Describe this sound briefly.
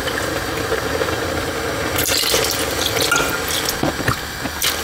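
Milk poured from a plastic gallon jug into a metal measuring cup and tipped into a stainless steel pot of milk, faint.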